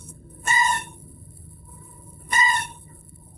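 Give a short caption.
Mouse-deer (kancil) lure call.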